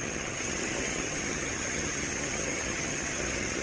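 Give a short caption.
Steady rush of water flowing through a canal lock's gates and chamber.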